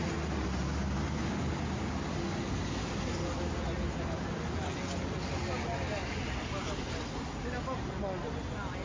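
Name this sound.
traffic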